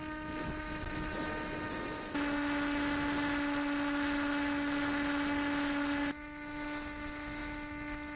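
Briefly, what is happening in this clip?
Electric motor and propeller of a Skywalker FPV foam plane running at a steady high pitch, heard close-up from beside the fuselage.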